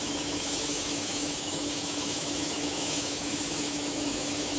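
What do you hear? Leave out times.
Iwata WS-400 Hakone spray gun hissing steadily as it sprays clear coat, with a steady hum underneath.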